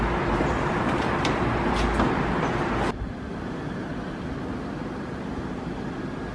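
Steady indoor background rumble with a low hum and a few faint clicks. About three seconds in it cuts off abruptly to quieter, even room tone like a fan or air conditioning, with a faint steady whine near the end.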